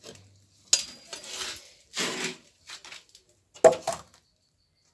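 Metal cooking pot scraping and clattering as it is lifted off a firewood stove, with a sharp metal clank about four seconds in as it is set down.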